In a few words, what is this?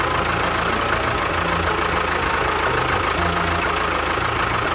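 tractor engine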